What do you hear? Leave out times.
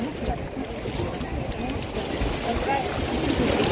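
Wind buffeting the microphone over small waves lapping at a sandy shore, with scattered voices of people chatting nearby.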